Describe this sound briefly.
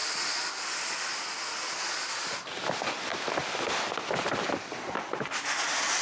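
Dry polymeric sand pouring from a bag onto concrete pavers: a steady hiss in several stretches, broken by abrupt cuts, with clusters of shoe scuffs and clicks on the pavers between them.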